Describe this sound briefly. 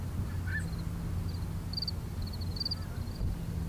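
Small birds chirping in short, high notes at irregular intervals over a steady low hum.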